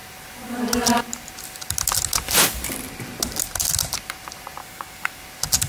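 Computer keyboard keys pressed in quick clusters, with several sharp clacks between about two and four seconds in and a few more near the end. A short pitched hum comes about a second in.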